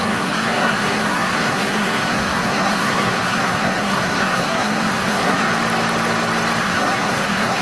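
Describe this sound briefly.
1947 J-head Bridgeport milling machine running.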